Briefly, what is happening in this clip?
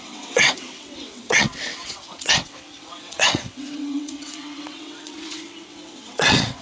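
A man breathing out hard with each rep of bar dips.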